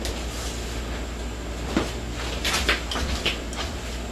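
A few faint knocks and rustles of a potted orchid being lifted from the counter and carried, over a low steady hum.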